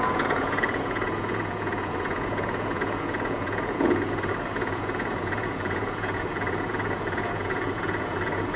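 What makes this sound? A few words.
bandsaw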